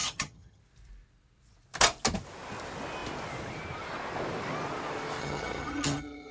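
Volkswagen bay-window bus cab: a few small clicks, then the driver's door latch and door clunk open twice about two seconds in. Steady wind and sea surf follow, and a single door thud comes near the end.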